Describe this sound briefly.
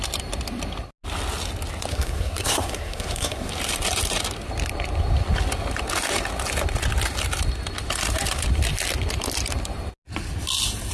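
Foil and plastic instant-noodle packets crinkling and crackling in hand as a soup-base sachet is squeezed out and the noodles are emptied into a pot of boiling water.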